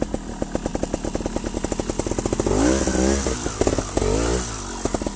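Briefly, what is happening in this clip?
Trials motorcycle engine heard from on the bike, running at low revs with frequent short throttle blips that rise and fall in pitch.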